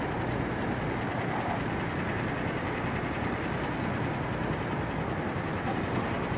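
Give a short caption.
Mini tractor engine running steadily with an even, unbroken noise.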